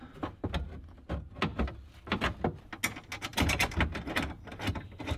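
A metal mounting plate being handled and bolted into a car's glove-box opening: a run of irregular small knocks, clicks and rattles of metal against the dash.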